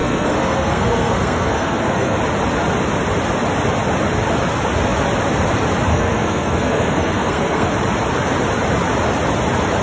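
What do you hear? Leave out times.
River water rushing steadily: an even, unbroken hiss that holds the same level throughout.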